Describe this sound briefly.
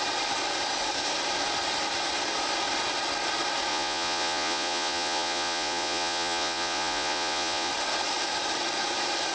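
Compressed-air-operated wet and dry vacuum cleaner sucking up spilled flux powder through a round brush nozzle.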